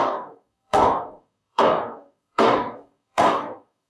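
A cricket ball bouncing repeatedly on the face of a willow cricket bat, hit lightly and steadily, six sharp knocks about one every 0.8 s, each with a brief ring. This is the bat's 'ping' being tested: a light tap that sends the ball well up shows a good rebound.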